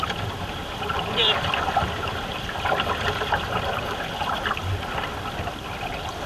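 Racing canoe under way with a paddle dipping and pulling through the water in a soft repeating rhythm, and water trickling along the hull. A short, high warbling trill comes about a second in.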